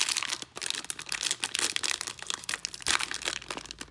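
Plastic wrapper of a trading-card cello pack crinkling loudly as hands work it open, with many sharp crackles.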